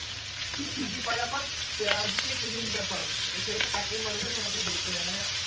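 Chopped onions and green chillies sizzling in hot oil in a wok, stirred with a metal spoon that clicks and scrapes against the pan a few times.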